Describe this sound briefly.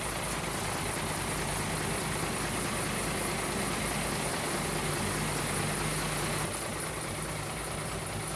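Heavy dump truck's diesel engine running steadily.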